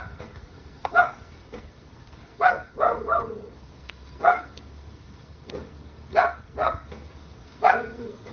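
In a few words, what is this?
dog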